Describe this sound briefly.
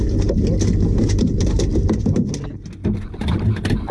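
Boat outboard motor running with a low steady hum.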